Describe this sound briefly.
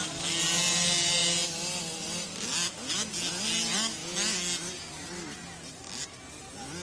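Small mini-motocross dirt bike engines (50cc and 65cc class) running and revving, pitch rising and falling as the riders work the throttle.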